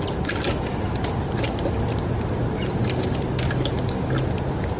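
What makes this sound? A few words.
house sparrow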